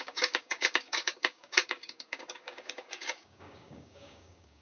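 Rapid, irregular metallic clicking of a pump oil can being worked, forcing oil through a sintered-bronze Oilite bushing in a lathe apron casting. The clicking stops about three and a half seconds in, leaving a faint low hum.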